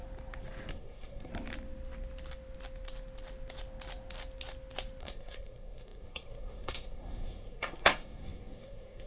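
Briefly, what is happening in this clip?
Small metal clicks and clinks from an aluminium padlock being taken apart by hand, its screw undone through the shackle hole and the shackle and brass core taken out.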